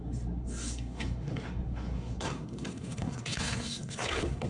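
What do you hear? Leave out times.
Light scattered clicks.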